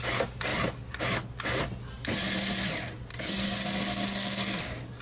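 Small electric motor of the Lego remote-control boat running in several short bursts, then in two longer runs of about one second each with a steady hum, before the sound cuts off suddenly near the end.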